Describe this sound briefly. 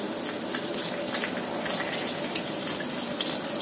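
Grated garlic and ginger frying gently in oil in a wok over a low flame: a steady sizzling hiss with scattered small pops.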